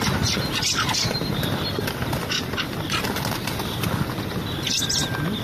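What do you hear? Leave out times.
Thrushes giving short, high calls in scattered clusters.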